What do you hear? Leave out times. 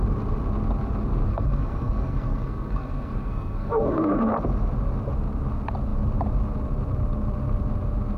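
Car windscreen wipers on an intermittent setting, heard from inside the cabin.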